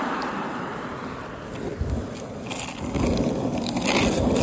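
Longboard wheels rolling on rough asphalt, a steady scraping road noise with low buffets, louder from about three seconds in.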